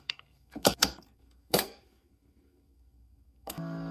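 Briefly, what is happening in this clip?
Plastic clicks and knocks of a Keurig single-serve coffee maker being handled: the lid opened, a K-cup pod set into the holder and the lid snapped shut.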